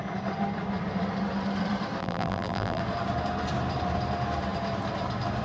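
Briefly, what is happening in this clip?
Metal lathe: a few light clicks and knocks from handling the work and tooling.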